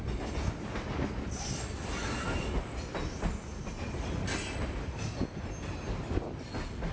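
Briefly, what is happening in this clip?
Refrigerated boxcars of a freight train rolling past at close range: a steady rumble of steel wheels on rail, with repeated clacks over the rail joints and brief high squeals from the wheels.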